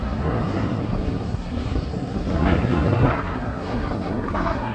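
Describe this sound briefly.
Wind rushing and buffeting over an action camera's microphone as a snowboard runs down a packed piste.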